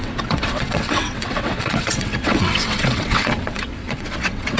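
Plastic A-pillar trim of a Suzuki Celerio handled against the pillar, giving scattered light clicks and taps as the trim is repositioned.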